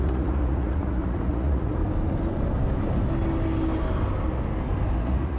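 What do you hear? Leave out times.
City street traffic with vehicle engines running, picked up on a moving bicycle ride.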